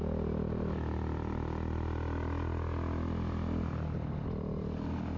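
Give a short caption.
Motorcycle engine accelerating hard.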